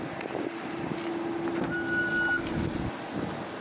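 Car tailgate being opened. A steady whine runs for about three seconds, with a sharp click a little before the two-second mark and a short high beep just after it.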